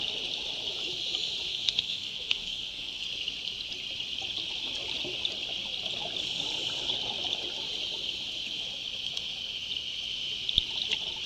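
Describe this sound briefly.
Underwater ambience.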